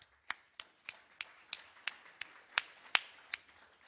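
Sparse hand clapping from a few people, one clapper's sharp claps about three a second over fainter clapping.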